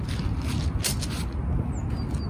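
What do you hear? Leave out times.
Nylon tent fabric rustling and crinkling as a tent is pulled from its strapped stuff sack and shaken out.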